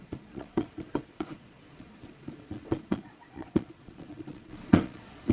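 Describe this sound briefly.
Kitchen knife chopping boiled banana heart on a cutting board.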